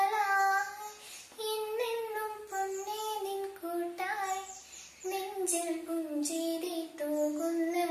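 A young woman singing solo without accompaniment. She holds long notes with slow pitch bends and breaks briefly for breath twice.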